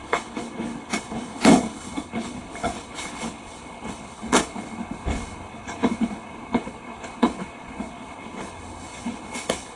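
Plastic clips of a car-door window weatherstrip trim being pressed and snapped into place by hand: a series of irregular clicks and knocks, the loudest about two seconds in.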